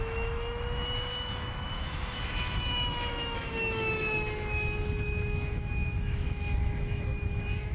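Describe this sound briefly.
Electric ducted fan of a Jet Arrows Vampire model jet (Wemotec Midifan driven by a Mega 22/35 motor) whining in flight.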